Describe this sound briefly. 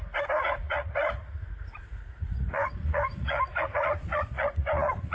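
Beagle hounds barking on a scent track.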